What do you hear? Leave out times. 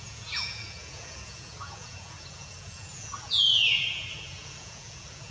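High-pitched animal calls: three short chirps, each falling in pitch.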